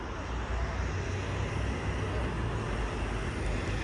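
Airplane passing overhead: a steady, broad roar with an uneven low rumble underneath.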